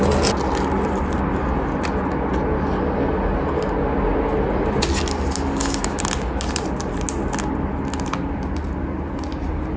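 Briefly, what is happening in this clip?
Small clear plastic bag crinkling in short clusters as it is handled, over a steady low background hum.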